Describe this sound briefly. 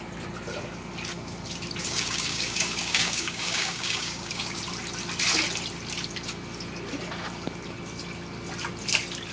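Water poured from a small container over a dog's back, splashing down its coat into a plastic paddling pool, in several separate pours with pauses between.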